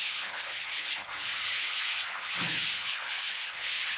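A cloth wiping chalk off a chalkboard: a soft scrubbing hiss that swells and fades with repeated strokes.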